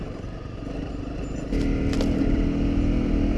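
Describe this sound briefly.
Honda CRF250 Rally's single-cylinder four-stroke engine running while the bike is ridden along a sandy track.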